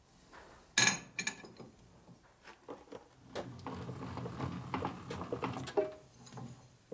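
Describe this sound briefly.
Scattered metal clicks and clinks as a lathe is set up by hand: the carriage handwheel is turned and the tool holder is fitted and adjusted on the tool post.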